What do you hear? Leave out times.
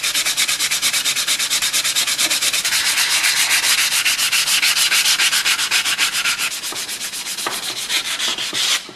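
Hand sanding with rapid back-and-forth strokes, in two spells.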